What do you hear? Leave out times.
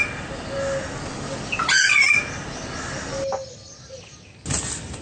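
Pond heron at its nest.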